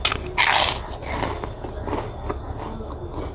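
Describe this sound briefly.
Crisp crunching bites into fried krupuk crackers while eating: a few short, sharp crunches.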